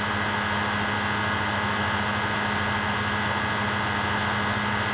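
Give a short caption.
Steady electrical mains hum with faint hiss underneath: the room tone of the recording, unchanging throughout.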